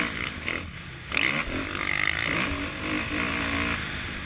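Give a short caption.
Kawasaki KX450F motocross bike's single-cylinder four-stroke engine under hard riding, revving up and dropping off again and again as the rider accelerates and shuts off through the track.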